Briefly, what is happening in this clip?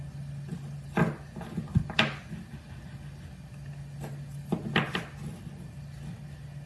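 Small cut walnut blocks being set down and shuffled into a row on a wooden workbench: light wooden knocks and clacks, about eight of them at irregular intervals, over a steady low hum.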